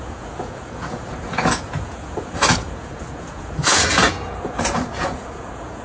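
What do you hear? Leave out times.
Metal parts of a large electric motor being worked apart by hand.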